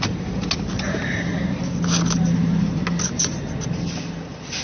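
Car seatbelt pulled across and buckled, with two sharp metallic clicks in the first second, over the car's steady low hum.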